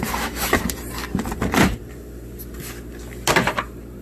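Small plastic caps being popped out of a car's plastic cowl panel. A light rustle of handling, then one sharp click just under two seconds in and a quick run of clicks near the end.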